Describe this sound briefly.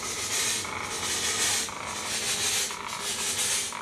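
Electric fogging machine spraying disinfectant mist: a steady hiss with a regular pulsing beat from the machine's fluid pump.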